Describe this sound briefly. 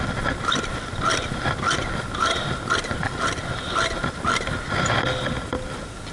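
A hand duster puffing dust into the entrance of a bald-faced hornet nest: an irregular string of short puffs and clicks.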